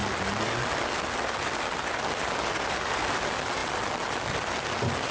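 Rain falling steadily, an even hiss with no rhythm; faint low voices murmur briefly near the start and again about four and a half seconds in.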